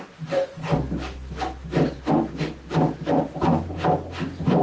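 Threaded levelling foot of a Dignity Lifts DL1 toilet lift being turned by hand, a repeated rubbing scrape about three times a second as the foot is screwed out to raise the lift.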